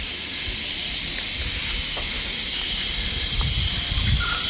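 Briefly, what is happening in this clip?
Outdoor garden ambience: a steady high hiss.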